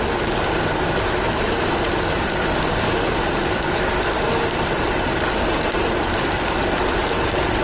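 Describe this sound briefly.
Small canister gas stove burner hissing steadily under a frying pan of takoyaki as they heat through, with faint sizzling and a few light clicks.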